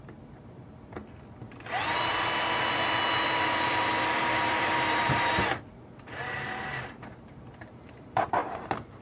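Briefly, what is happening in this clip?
Cordless drill-driver driving a screw into a plastic RC truck chassis part.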